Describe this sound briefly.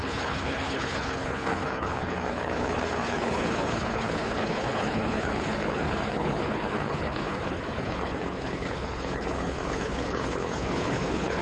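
Vittorazi Moster two-stroke paramotor engine driving its propeller in flight.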